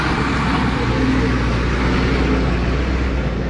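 A motor vehicle's engine running steadily under a constant noisy rush, with a low even hum throughout.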